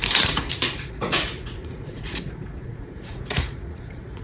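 Foil booster-pack wrapper crinkling in the hands for about the first half second, then soft rustling as the trading cards are drawn out and handled, with one sharp click about three and a half seconds in.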